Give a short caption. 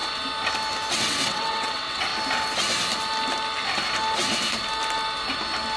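LAB510 automatic labelling machine running as it feeds and labels stand-up pouches.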